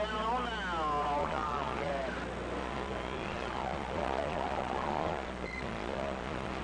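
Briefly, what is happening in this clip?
Garbled, distant voices coming in over a CB radio on skip, with a steady hum and static under them.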